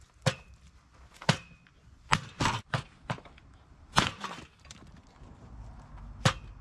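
Hand axe splitting firewood into small splits: about eight sharp, irregular chops and cracks of wood, a few with a brief ringing after the strike.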